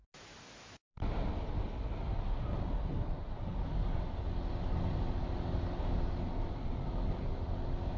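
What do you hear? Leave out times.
Motorcycle being ridden along a road, heard from the rider's own camera: the engine runs steadily under wind noise rushing over the microphone.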